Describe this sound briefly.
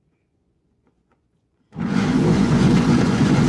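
A few faint clicks in near silence.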